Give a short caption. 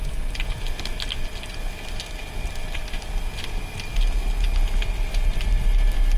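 Underwater ambience picked up by a camera in a waterproof housing during a dive: a low rumble of water movement with scattered sharp clicks and crackle, and a faint steady hum.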